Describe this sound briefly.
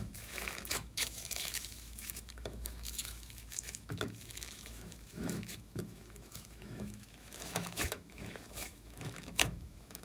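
A few sharp clicks and taps.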